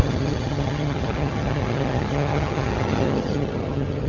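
Steady engine hum and road noise of a vehicle driving along a wide street, heard from on board.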